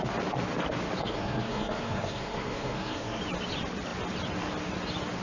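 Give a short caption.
Birds chirping faintly in a quiet outdoor soundtrack ambience, over a steady low hum.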